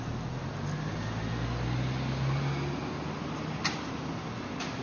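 Low hum of a motor vehicle that swells over the first three seconds and then fades, with a sharp click about four seconds in.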